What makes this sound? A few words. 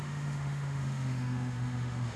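car engine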